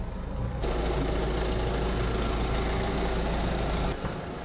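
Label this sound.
car engine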